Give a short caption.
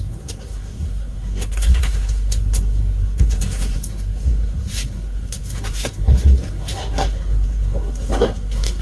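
Hairdressing scissors snipping through hair in short, irregular snips close to the microphone, over a low steady hum.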